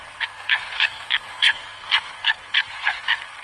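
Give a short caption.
Coots calling.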